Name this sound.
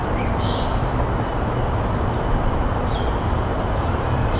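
insects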